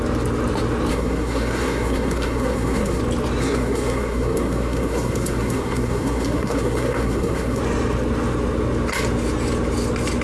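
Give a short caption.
Thick hot process soap batter being stirred and worked in a crock pot, faint soft stirring and small ticks over a steady low hum.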